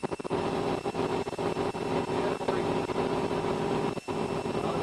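Engine of a stopped car idling: a steady low hum over a constant noise bed, with brief dropouts, the clearest about four seconds in.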